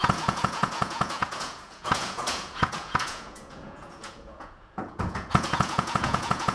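Airsoft guns firing in rapid strings of sharp cracks, several a second, in two long volleys with a short lull between them.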